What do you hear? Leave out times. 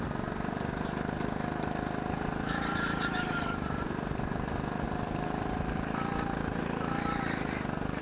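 Go-kart engine running under throttle around the track, its pitch rising and falling through the corners.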